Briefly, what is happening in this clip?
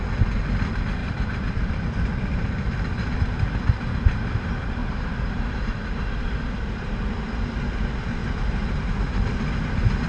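A CP Rail freight train's cars rolling past on steel rails: a steady rumble with scattered sharp clanks and knocks.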